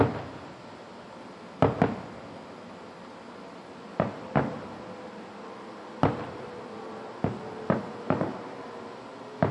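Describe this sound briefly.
Aerial fireworks shells bursting: about twenty sharp bangs, coming irregularly, often in pairs or quick clusters of three, each with a short echoing tail.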